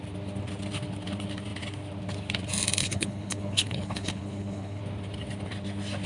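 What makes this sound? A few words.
rope rustling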